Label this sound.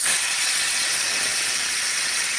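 air compressor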